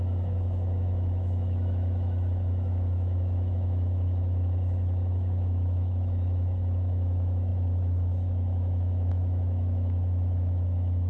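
Jaguar F-Type's exhaust idling, taken close to its quad tailpipes: a loud, steady, deep drone that does not rise or fall.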